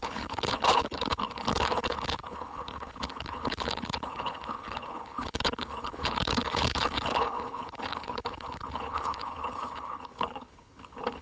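Irregular crunching and scraping of movement over loose stones and dirt on a rocky track, with many small clicks, dying away about ten and a half seconds in to a few scattered clicks.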